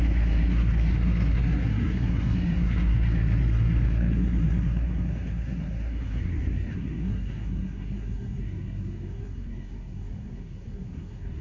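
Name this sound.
vehicle engine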